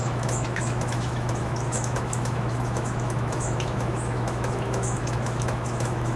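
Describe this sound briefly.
Rain falling: a steady hiss with many light, scattered drop taps, over a constant low hum.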